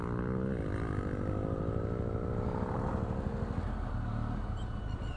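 Benelli TRK 502X motorcycle's parallel-twin engine running while the bike rides slowly over a rough dirt track, its pitch rising and falling with the throttle. The engine note drops back about three and a half seconds in.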